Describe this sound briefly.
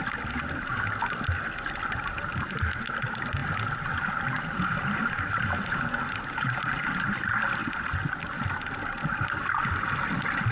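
Muffled underwater ambience picked up by a submerged camera: a steady watery hiss with scattered clicks and low rumbling bumps.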